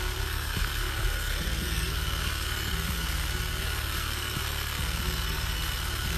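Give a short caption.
Honda Civic Type R's 2.0-litre turbocharged four-cylinder idling steadily while its freshly refilled cooling system warms up and burps air out through the filler funnel.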